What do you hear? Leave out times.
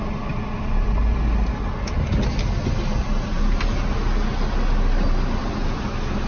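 Car rumbling at low speed, heard from inside the cabin.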